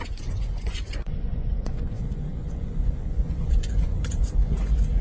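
Car driving slowly over a rough, patched road, heard from inside the cabin: a steady low rumble of engine and tyres, with a few knocks from the bumps.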